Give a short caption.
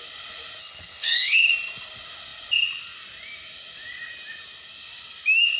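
Green magpie calling: about a dozen short, sharp rising whistles at irregular intervals, over a steady background hiss.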